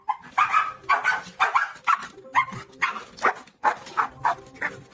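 Dog yipping and barking in quick short bursts, about three a second, excited at the offer of a swim.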